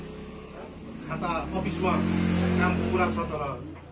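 A motor vehicle engine running close by, a low steady drone that comes up about two seconds in and stops shortly before the end, under a man's speech.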